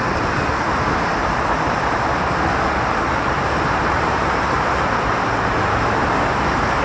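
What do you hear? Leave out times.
City street traffic: a steady wash of passing cars and tyre noise.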